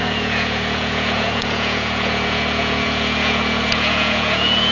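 RC hydrofoil model boat's electric motor and propeller whining, holding a steady pitch and then rising near the end as the throttle opens, over a low steady hum. Two short clicks about one and a half seconds in and near four seconds.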